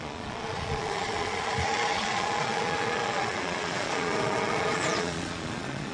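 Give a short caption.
Faun SLT 50 8x8 tank transporter's diesel engine running under load as the truck drives over a sandy track.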